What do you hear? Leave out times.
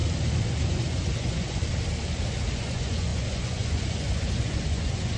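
Busy city street traffic.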